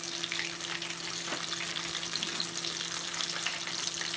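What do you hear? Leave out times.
Catfish pieces deep-frying in a pot of hot oil: a steady sizzle with constant crackling and popping over a faint low hum.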